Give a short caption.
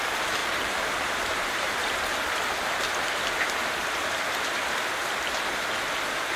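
Heavy summer rain falling steadily, an even hiss of drops splashing on the ground.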